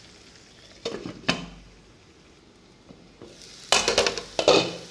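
Spatula scraping and stirring chicken masala in a non-stick frying pan: a couple of strokes about a second in and a quick cluster near four seconds. Faint sizzling of the masala frying on a medium flame between the strokes.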